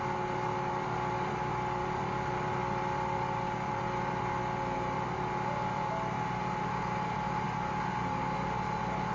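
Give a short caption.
High-pressure sewer jetter's engine-driven pump running steadily under load, a loud continuous drone with several fixed pitches, as the jet hose is worked down a grease-clogged drain line.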